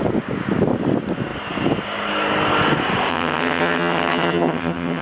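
Wind buffeting the microphone, with a motor vehicle passing on the road from about one and a half seconds in; its engine tone swells and then drops away about four seconds in.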